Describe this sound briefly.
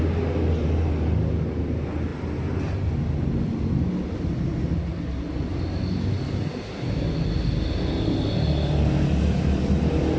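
A vehicle engine running with a steady low hum, its pitch shifting a few times.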